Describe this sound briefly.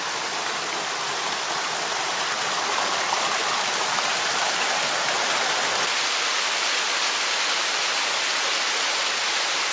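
Water rushing and splashing as it falls over rocks in a small waterfall.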